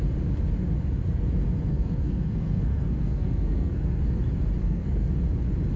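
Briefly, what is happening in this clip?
Steady low rumble of cabin noise inside an Airbus A319-100 airliner in flight, from its engines and the airflow, with a faint steady hum.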